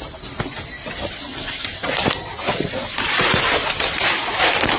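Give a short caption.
Steady high-pitched insect chorus.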